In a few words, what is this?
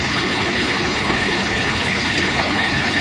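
machine hum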